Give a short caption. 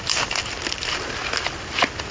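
Birch bark being cut with a knife and peeled from a fallen birch log.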